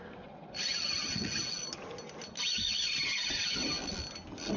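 Fishing reel's drag ratcheting in bursts as line is pulled off: one about a second in, a longer one from near the middle, and a short one near the end.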